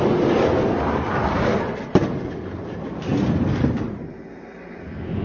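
Die-cast toy monster trucks rolling down a plastic track with a rough, rumbling clatter, and a single sharp clack about two seconds in.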